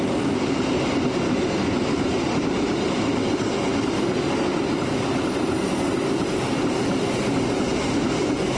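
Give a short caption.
A KAI diesel locomotive hauling a container freight train sounds its horn as it passes: a long blast.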